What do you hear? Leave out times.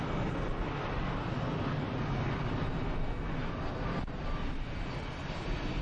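Airbus A320-232 on final approach, its two IAE V2500 turbofans giving a steady, loud jet rush with a heavy low rumble as it descends toward the runway.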